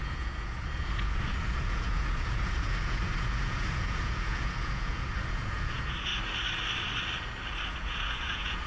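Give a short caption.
Wind rushing over the camera's microphone during paraglider flight, a steady low rumble.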